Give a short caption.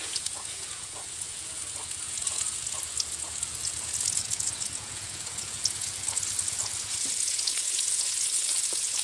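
Flour-coated fish frying in hot refined vegetable oil in an aluminium kadai: a steady sizzle with crackling.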